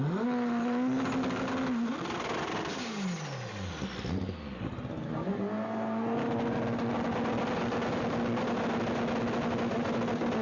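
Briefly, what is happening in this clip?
Turbocharged front-wheel-drive drag racing car engine at high revs.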